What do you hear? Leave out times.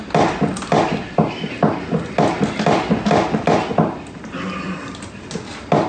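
A kitchen knife working a fish on a plastic cutting board.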